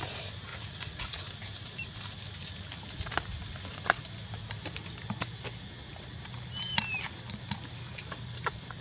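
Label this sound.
monkey rustling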